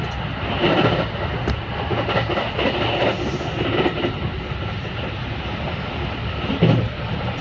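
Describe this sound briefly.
Haruka airport express train heard from inside the passenger car while running at speed: a steady rumble of wheels on rail, with several brief louder surges.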